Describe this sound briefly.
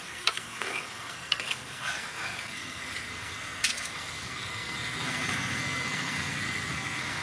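Outdoor wood-fire cooking sounds: a clay pot of tamarind water with shallots and dried chillies boiling under a low, even rumble, a few sharp clinks scattered through it, and a steady high whine in the background.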